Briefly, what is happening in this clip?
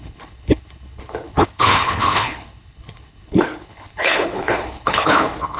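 Quilting-cotton fabric rustling as it is folded and handled, with the plastic clicks of sewing clips being put on; irregular short rustles and clicks.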